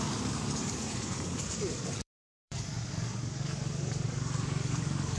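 Steady low engine hum, like a nearby motor vehicle running, broken twice by brief dropouts to dead silence.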